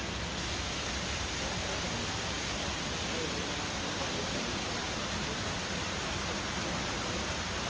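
Steady rushing noise, even and without any pitch, that cuts off abruptly near the end.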